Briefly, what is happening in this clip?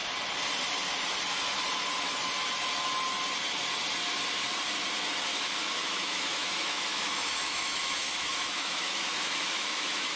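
Large bandsaw mill running steadily, its blade ripping lengthwise through a teak beam with a continuous hiss of cutting over the machine's drone.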